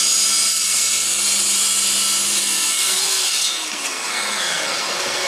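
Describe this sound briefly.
Bosch plunge track saw cutting through a sheet along its guide rail, with a dust extractor running on its hose.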